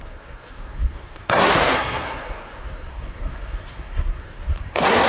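Two firecrackers from an Xplode Silvestergewitter set going off, about three and a half seconds apart, each a sharp loud bang with a trailing echo.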